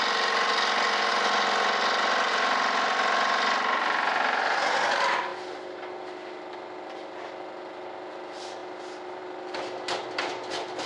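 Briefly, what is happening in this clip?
Electric bench saw cutting through a sheet, running steadily with a whine.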